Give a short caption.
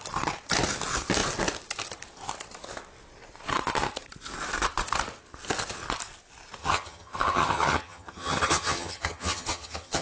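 A person biting into a large slab of purple crushed ice and chewing it, with loud crisp crunching.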